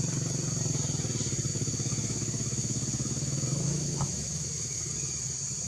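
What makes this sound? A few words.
engine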